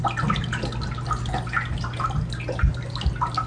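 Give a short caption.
Aquarium water trickling and dripping, a busy patter of small splashes, over a steady low hum from the tank's equipment, with a couple of louder knocks.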